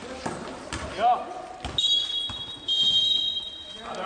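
A basketball bouncing and thudding on a gym court, then a referee's whistle held shrill and steady for about two seconds from halfway through, with a step in pitch near the end, stopping play.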